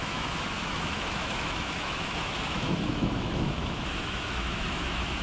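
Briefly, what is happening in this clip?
Heavy thunderstorm downpour: a steady, loud hiss of rain pouring onto a flooded street.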